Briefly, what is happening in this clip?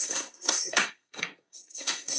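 Keys rattling in the lock of a back door as it is unlocked and opened, a run of clicks and metallic rattles with the handle and door being worked.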